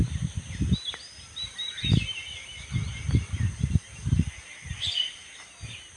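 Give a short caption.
Wind buffeting the microphone in repeated irregular gusts, with small birds chirping and calling in the background.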